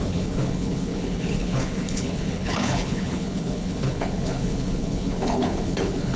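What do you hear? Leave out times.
Steel spatula knocking and scraping in a nonstick frying pan as pakoras pan-fry and are turned, over a steady low hum.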